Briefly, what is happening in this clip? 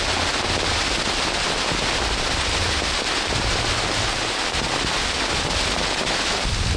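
Heavy rain falling steadily, with many small drops pattering on a surface, during a thunderstorm.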